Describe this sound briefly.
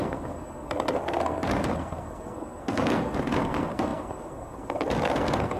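Fireworks display.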